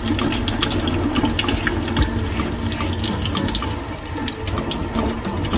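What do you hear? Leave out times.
Kitchen tap running steadily into a stainless steel sink, the water splashing on the steel and over green bananas being peeled under the stream, with scattered small clicks throughout.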